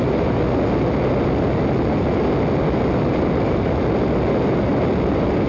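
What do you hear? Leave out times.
Open-cockpit Waco biplane in cruising flight: a steady drone of engine and propeller mixed with wind rushing over the wing-mounted camera's microphone.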